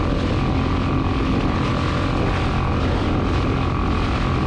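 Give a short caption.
Boat motor running at a steady speed.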